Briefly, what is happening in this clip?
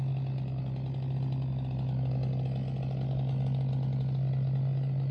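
Stihl MS 500i two-stroke chainsaw running hard through a felling cut.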